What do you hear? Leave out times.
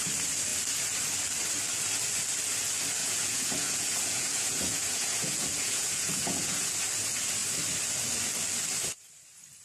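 Minced chicken frying in ghee in a wide pan, a steady sizzle with the strokes of a silicone spatula as it is stirred and browned (bhuna) while the yogurt's water cooks off.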